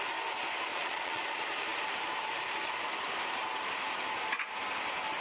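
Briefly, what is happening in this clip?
Small gasoline engine of a portable band sawmill running steadily as it drives the band blade.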